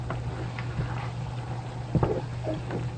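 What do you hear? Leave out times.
Wooden spoon stirring a thick tomato stew in a pot, with scattered soft knocks and scrapes against the pot, over a steady low hum.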